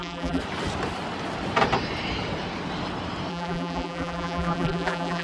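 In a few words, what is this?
engine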